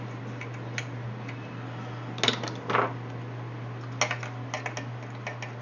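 Small hand tools clicking and clinking against the metal chassis and wire leads of an antique camera, irregular taps with the loudest few about halfway through, over a steady low hum.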